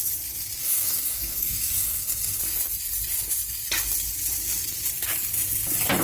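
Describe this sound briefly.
Pieces of dried fish sizzling steadily as they fry in a wok, with a few sharp taps and clicks scattered through.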